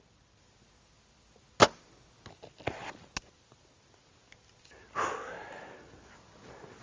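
Compound bow being shot: a sharp, loud snap of the string release about one and a half seconds in, followed by a few lighter clicks and, about four and a half seconds in, a longer swishing noise that fades out.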